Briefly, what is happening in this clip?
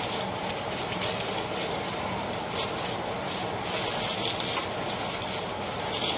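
Crackly rustling of fresh lemongrass stalks and leaves being handled and tied by hand, over a steady hiss.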